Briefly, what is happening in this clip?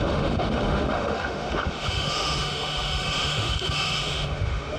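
Scuba diver breathing underwater through a regulator.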